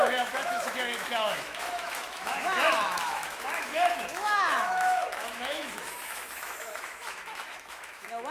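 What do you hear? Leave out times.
Audience applauding with voices talking over the clapping.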